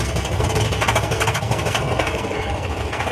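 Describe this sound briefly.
Mine-train roller coaster running along its track: a steady heavy rumble with rapid clattering, and wind buffeting the microphone.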